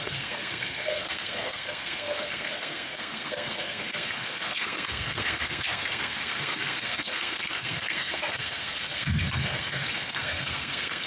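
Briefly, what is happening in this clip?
Heavy rain with hail falling on bare ground: a dense steady hiss with many sharp ticks of individual hailstones striking.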